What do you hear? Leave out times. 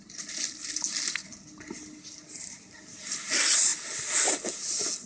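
Puppies play-wrestling on dry dirt.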